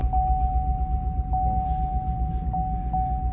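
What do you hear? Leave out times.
Cadillac Escalade's 6.2-litre V8 starting by push-button on its first start after an oil change.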